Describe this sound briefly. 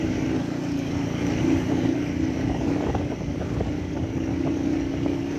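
Motorcycle engine running steadily as it is ridden over a rough dirt road, with road and wind noise.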